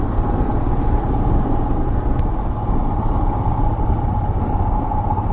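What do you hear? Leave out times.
Motorcycle on the move at a steady speed: the engine runs with a constant hum over a steady rushing noise, with no change in pace.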